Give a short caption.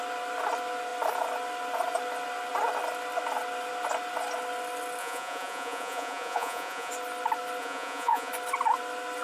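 Light metallic clicks and scrapes of hand tools and parts being worked inside the open cast-iron crankcase of a John Deere Type E hit-and-miss engine during disassembly, over a steady electrical hum.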